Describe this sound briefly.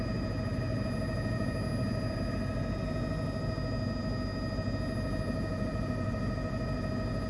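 Helicopter cabin noise in flight, heard from inside the cockpit: a steady engine whine over dense low rotor and engine rumble.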